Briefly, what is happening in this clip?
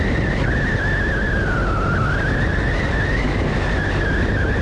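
Motorcycle under way, its engine running steadily with a whine that rises and falls with engine speed, over a constant rush of wind and road noise.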